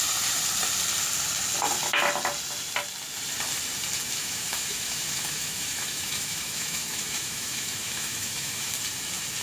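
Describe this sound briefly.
Chicken offal sizzling in oil in a stainless steel pan, with a metal ladle scraping and clinking against the pan now and then as it is stir-fried.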